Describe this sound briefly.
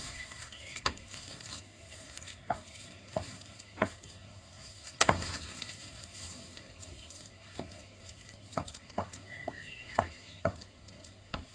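A wooden spoon stirring and working mashed potatoes in a stainless steel pot.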